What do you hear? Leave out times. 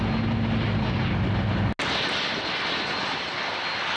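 Union Pacific 844, a 4-8-4 steam locomotive, standing with a steady roar and hiss of steam.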